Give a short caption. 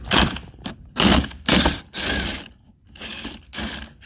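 Short bursts of a cordless drill backing screws out of a plastic heater and evaporator housing, mixed with scrapes, cracks and knocks of the plastic being handled.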